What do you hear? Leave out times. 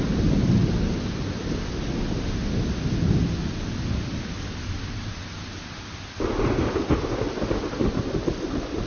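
Thunderstorm: rolling thunder over steady rain.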